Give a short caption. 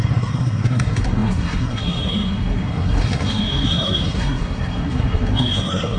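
Street traffic: a steady low rumble of passing engines.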